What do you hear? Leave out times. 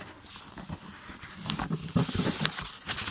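Red A5 copy paper being folded and creased by hand.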